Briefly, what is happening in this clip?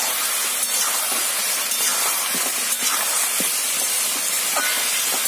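Chicken, tomatoes and green chillies sizzling in oil in a kadai, a steady hiss, with a few light scrapes of a metal spatula stirring them.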